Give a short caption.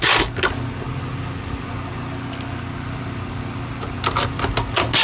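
Torque-limited electric screwdriver with a Phillips bit driving screws into a plastic vacuum housing in short bursts.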